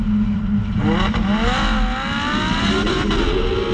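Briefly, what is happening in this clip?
Lamborghini Huracán's V10 accelerating hard, its pitch climbing in a string of rising sweeps broken by upshifts. After a cut it settles to a lower steady drone.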